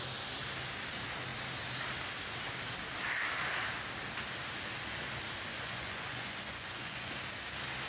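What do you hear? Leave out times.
Gelcoat spray gun hissing steadily as it sprays gelcoat, with a low steady hum underneath.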